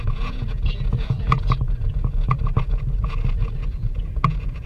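Car driving, heard from inside the cabin: a steady low road and engine rumble, with a few scattered sharp ticks.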